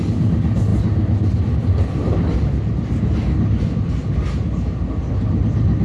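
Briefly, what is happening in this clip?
NJ Transit Bombardier MultiLevel coach running at speed, heard inside the car: a flat spot on one wheel pounds in a rapid, regular knock over the train's rumble, insanely loud.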